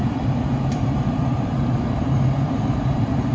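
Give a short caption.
NJ Transit ALP-46 electric locomotive humming steadily with a low drone.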